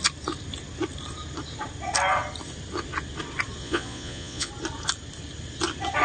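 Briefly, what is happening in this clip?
Close-up eating sounds: small wet mouth clicks from chewing and slurping rice noodles. Behind them, birds call repeatedly.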